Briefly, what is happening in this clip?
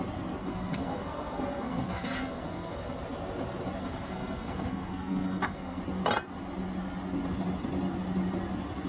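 Metal-forming press running with a steady hum while a sheet-metal cup is pressed in its die, with a few sharp metallic clanks.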